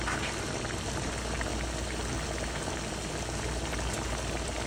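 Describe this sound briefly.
Pot of rice and chicken gizzards in broth simmering on the stove: a steady bubbling hiss.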